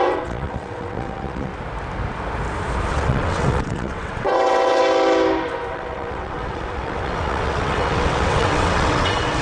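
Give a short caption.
Westbound BNSF freight train, with diesel locomotives leading, sounding its multi-note air horn in about six blasts, long and short, as it approaches. A steady low engine rumble runs beneath the horn.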